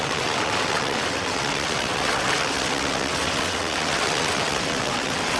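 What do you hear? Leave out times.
Surf and breaking waves with wind on the microphone, under the drone of outboard motors as boats power through rough inlet water.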